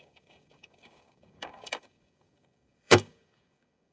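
Break-barrel air rifle firing a single pellet shot about three seconds in, one sharp crack. Before it, faint clicks and a couple of soft rustles as the shooter settles on the gun.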